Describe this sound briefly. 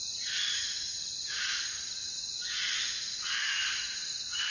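Insect chorus with a steady high trill.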